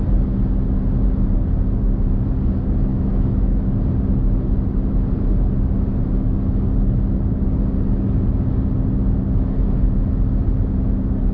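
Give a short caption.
Car cruising on a motorway: a steady low rumble of road and engine noise with a constant hum, unchanging throughout.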